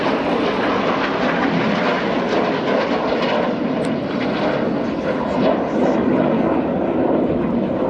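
Several Red Arrows BAE Hawk T1 jets flying in formation, their turbofan engines making a steady, loud jet noise with no break.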